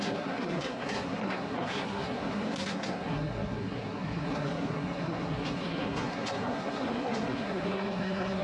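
A fishing boat's engine and machinery running with a steady drone, with scattered light clicks and knocks from prawns and cardboard boxes being handled on deck.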